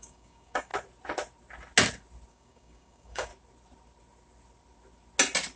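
Scattered short metallic clacks and knocks of kitchen utensils, tongs and a spatula against a cast-iron skillet. The loudest comes about two seconds in, with a quick cluster near the end.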